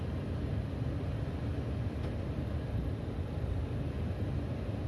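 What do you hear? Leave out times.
Steady low rumble of passing vehicles at a railway level crossing.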